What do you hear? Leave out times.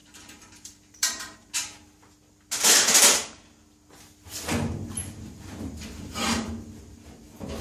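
Metal parts and tools clanking and rattling as a mechanic works by hand on a Holden V8 engine on the dyno stand.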